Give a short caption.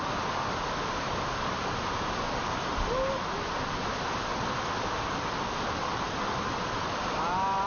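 Waterfall pouring, a steady rushing noise of falling water.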